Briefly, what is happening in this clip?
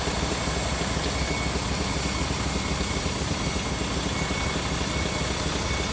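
Prime mover truck's diesel engine running steadily as it reverses toward its trailer for coupling, with a reversing beeper pulsing at an even pace.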